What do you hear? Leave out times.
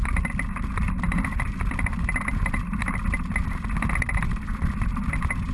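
Wind buffeting the microphone over the steady rumble and rattle of a touring bicycle rolling along a rough dirt track, with many small clicks throughout.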